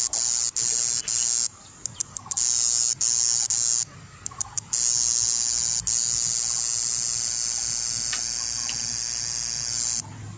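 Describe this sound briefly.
Grass cicada singing.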